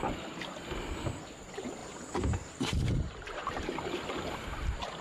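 Water being splashed onto muddy stone steps to wash them, in a few irregular heavy splashes, the loudest two close together about halfway through.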